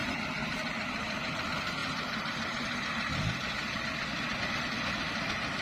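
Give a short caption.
Single-cylinder diesel engine of a two-wheel walking tractor running steadily at idle, with an even chugging pulse.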